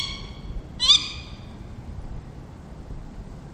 City Owl
Tawny Owl (Strix aluco)
Zoom H2 recorder, internal mics.
The Hague, The Netherlands, 21 June 2009